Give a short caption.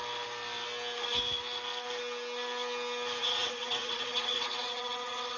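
Corded oscillating multi-tool running at a steady pitch, its blade grinding into the plastic housing of a Wildgame trail camera to widen a cable slot, the grinding louder at moments.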